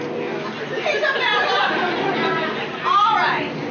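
Voices talking, indistinct and overlapping, with a louder stretch about three seconds in.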